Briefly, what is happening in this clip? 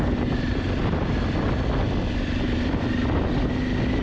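BMW F650GS Dakar's single-cylinder engine running as the motorcycle is ridden off-road.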